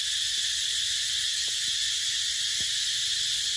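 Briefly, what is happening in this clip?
Steady, even high-pitched drone of an insect chorus in woodland.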